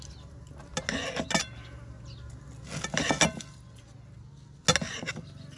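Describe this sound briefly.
Irregular clicks and clinks of eating utensils against a plate, some with a brief ring, over a steady low hum.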